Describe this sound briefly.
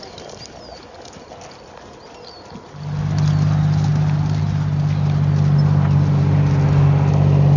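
Hoofbeats of a pony-sized grade mare cantering on arena sand, with small birds chirping.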